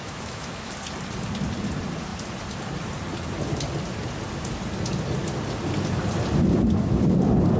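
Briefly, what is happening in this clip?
Thunderstorm: steady rain falling, with long rolls of thunder.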